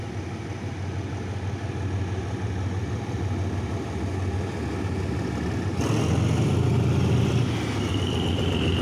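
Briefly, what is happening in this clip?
Diesel locomotive engine running as the train approaches.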